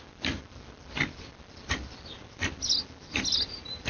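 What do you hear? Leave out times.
Hands kneading a large batch of bread dough in a metal basin.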